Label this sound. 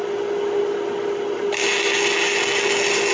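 welder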